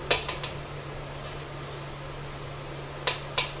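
A small plastic spoon clicking and scraping against a steel plate while mixing crumbled chhena: a sharp click about a third of a second in, two lighter ones just after, then three more clicks near the end. A steady low hum runs underneath.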